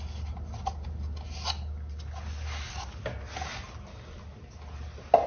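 Soft rubbing and scraping handling sounds, with a low steady hum that stops about two and a half seconds in and a sharper knock just before the end.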